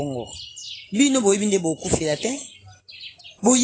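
A woman speaking in short phrases with a brief pause about three seconds in, and faint bird chirps in the background.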